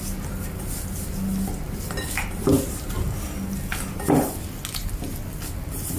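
Hands tossing shell-on shrimp in cornstarch in a glass bowl, the shrimp and fingers bumping the glass in a few soft knocks, the loudest about four seconds in.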